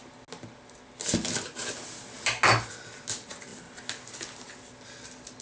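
Irregular clicks, knocks and rustling of a shipping package being worked open with a pocket knife and fingers, the sharpest knock about two and a half seconds in. A short low hummed note from a voice comes near the end.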